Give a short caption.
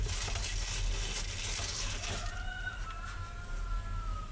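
Hands freeing the plastic lock ring of a BMW E36 fuel tank sender unit and reaching in to lift the assembly out: scattered light clicks, knocks and rustling of plastic parts.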